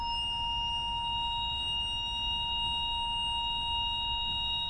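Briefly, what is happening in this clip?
Several faint, pure, high ringing tones at different pitches held steady, a sustained metallic resonance from the percussion quartet's instruments with no new strikes.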